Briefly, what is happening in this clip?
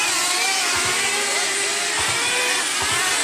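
Several 1/10-scale electric dirt oval RC race cars running together, their motors whining in many overlapping pitches that keep rising and falling as the cars accelerate and back off.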